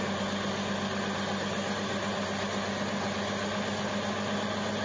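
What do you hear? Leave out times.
Truck-mounted borewell drilling rig running steadily, its engine and air compressor driving water up out of the fresh bore, which gushes and splashes out around the drill pipe.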